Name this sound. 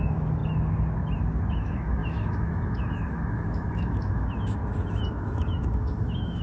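birds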